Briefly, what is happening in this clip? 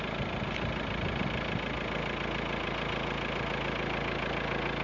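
A car engine running steadily.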